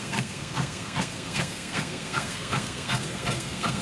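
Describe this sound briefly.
Norfolk & Western 611, a J-class 4-8-4 steam locomotive, pulling away, its exhaust chuffs quickening as it picks up speed.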